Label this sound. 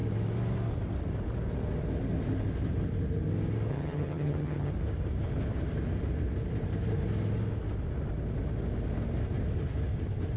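race car engine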